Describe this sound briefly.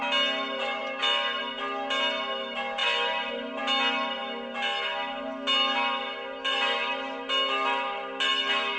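The church bells of St. Martin's in Fraham, a peal cast in 1950 by Karl Czudnochowsky of Erding and tuned g'–b'–c'', swinging and ringing together.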